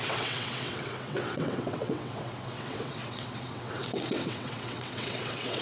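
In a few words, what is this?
toy ball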